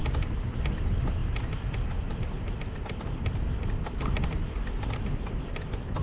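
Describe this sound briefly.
Bicycle riding over paving stones, heard through a GoPro action camera.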